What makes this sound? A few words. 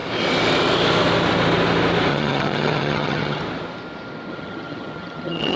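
subway train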